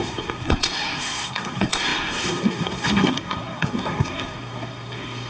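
Latches of a hard plastic equipment case snapping open: two pairs of sharp clicks about a second apart, then softer knocks of the case being handled, over a steady low hum.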